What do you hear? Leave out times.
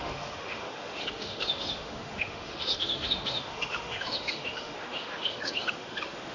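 White-plumed honeyeater nestlings begging at the nest with short, high-pitched peeps in quick runs while an adult feeds them, over a steady outdoor hiss.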